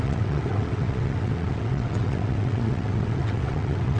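Motorhome driving at low speed, heard from inside the cab: a steady low engine hum and road noise, with a few faint rattles.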